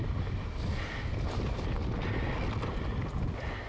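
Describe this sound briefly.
Decathlon Stilus electric mountain bike descending a dirt forest trail at speed: wind buffets the microphone over the rumble of the tyres on dirt and leaves.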